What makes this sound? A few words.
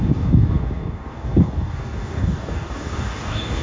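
RC airplane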